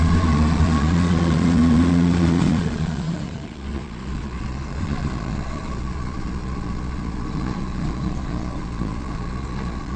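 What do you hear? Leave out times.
Garbage truck's engine running a short way off, revving up and settling several times as it works along the street.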